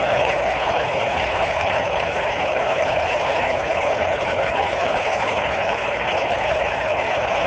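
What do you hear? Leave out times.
Truck engine running steadily at idle.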